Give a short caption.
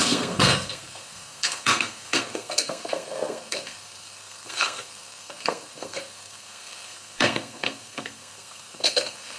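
Dishes being handled on a glass-ceramic hob.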